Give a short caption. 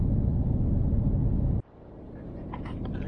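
Steady low cabin rumble inside an Airbus A350 airliner on its approach to land.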